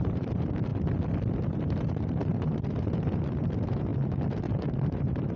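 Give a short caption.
KTM 1290 Super Adventure's V-twin engine running steadily on the move, heard from on board the motorcycle with wind buffeting the microphone.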